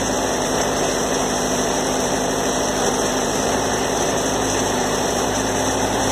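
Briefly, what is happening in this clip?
Wood-Mizer band sawmill's engine running steadily.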